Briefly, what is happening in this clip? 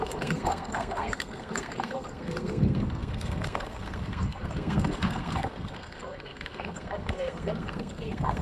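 Hardtail mountain bike riding a rough forest trail: tyres running over dry leaves and dirt, with the bike rattling and knocking irregularly over roots and bumps.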